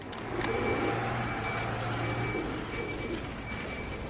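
Outdoor street traffic: a vehicle engine's low, steady hum that fades out about two and a half seconds in, with a thin high tone coming and going over the noise.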